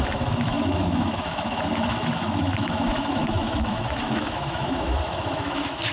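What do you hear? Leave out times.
Motorcycle engine running as the bike is ridden slowly over a wet, muddy dirt road, a steady low rumble mixed with tyre and road noise and a few faint clicks.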